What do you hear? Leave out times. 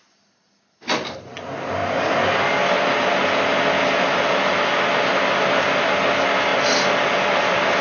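Metal lathe starting up: a short metallic clink.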